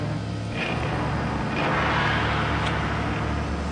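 A steady low hum, with a soft hiss that swells in the middle.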